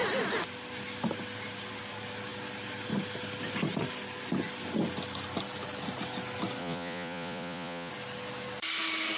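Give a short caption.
Hand work on a wooden part: two short spells of scraping on wood and a scatter of light knocks of wood and metal.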